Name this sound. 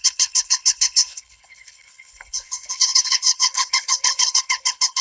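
toy puppy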